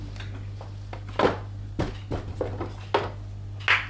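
Plastic glue bottles and containers being handled and taken out of a freezer: scattered light knocks and clicks, the sharpest about one and a half seconds in, then a quicker clatter near the end, over a faint low hum.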